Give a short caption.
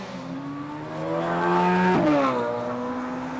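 Car engine revving hard, its pitch rising and falling over and over in quick pulses, with tyre squeal as the car slides sideways in a drift on wet pavement.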